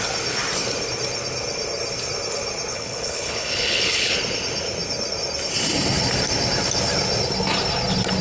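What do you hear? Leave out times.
Forest ambience.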